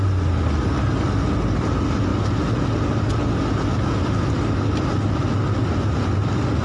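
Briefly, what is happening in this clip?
Interior sound of a Mercedes-Benz car driving on a wet road: a steady low engine drone with tyre noise.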